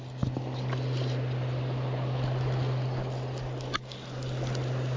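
River water running over a shallow riffle with a steady low hum beneath it, and a few sharp clicks near the start and once more about four seconds in.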